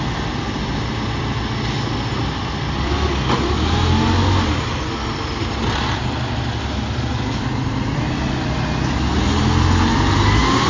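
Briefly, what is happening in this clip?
Dennis Eagle garbage truck's diesel engine idling steadily.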